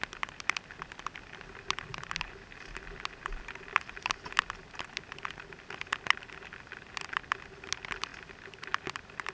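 Raindrops striking a helmet-mounted camera and helmet: an irregular scatter of sharp ticks over a steady hiss of rain.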